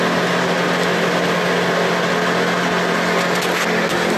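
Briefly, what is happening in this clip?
Vintage metal ceiling exhaust fan running steadily: a constant low motor hum under an even airy rush, with scattered irregular clicks and crackles.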